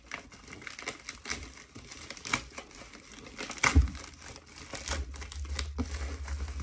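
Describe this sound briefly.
Plastic bubble mailer being torn open and handled, a steady crinkling with sharp crackles and snaps and a couple of louder knocks.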